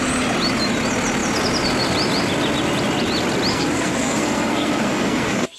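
Automated side-loader garbage truck's engine running steadily while its hydraulic arm lifts a wheeled trash cart and tips it into the hopper. The sound cuts off suddenly near the end.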